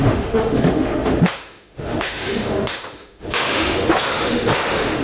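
Several sharp cracks, spaced about half a second to a second apart, with the sound cutting out briefly twice.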